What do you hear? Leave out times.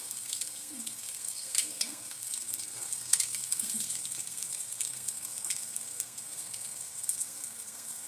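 Quail eggs and sausages sizzling on an electric grill pan.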